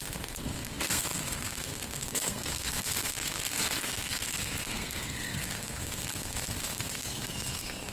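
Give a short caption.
Small wood fire crackling, with irregular sharp pops and snaps, while hot dogs roast over the flames.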